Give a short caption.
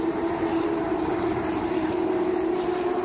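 Field of stock cars racing around a short oval, their V8 engines blending into one loud, steady drone that wavers only slightly in pitch.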